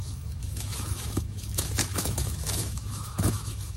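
Dry leaf litter crackling and rustling as a tent stake is pressed into soft forest ground and its guyline handled, with a slightly louder crunch about three and a half seconds in.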